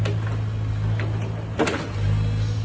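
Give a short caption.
JCB 51R mini excavator's diesel engine running under hydraulic load as the upper structure and boom swing round, its level dipping and swelling.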